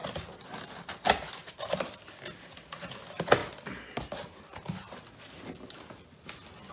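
Cardboard shipping box being opened by hand: rustling of the cardboard flaps and plastic wrap, with a few sharp knocks as the box is handled, the loudest about three and a half seconds in.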